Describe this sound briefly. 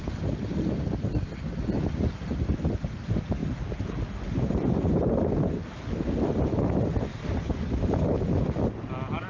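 Surf breaking and washing over the jetty's granite boulders, with wind buffeting the phone's microphone.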